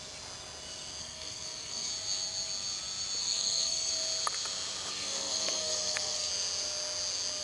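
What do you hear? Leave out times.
Electric motor and propeller of a Carl Goldberg Husky 400 radio-controlled park-flyer airplane droning in flight.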